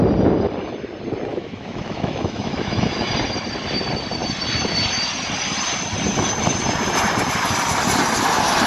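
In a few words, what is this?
jet aircraft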